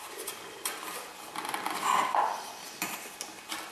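Hard plastic weatherproof cap of a UHF TV aerial's terminal box being slid and pressed into place by hand: quiet rubbing and scraping of plastic against the box and metal, with a sharper click about two seconds in and another near the end.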